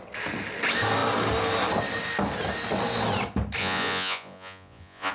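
Power drill boring a hole through a timber wall stud. The motor runs hard for about three seconds with a steady whine, its pitch sagging briefly under load. It stops, then runs again in a short burst of about half a second.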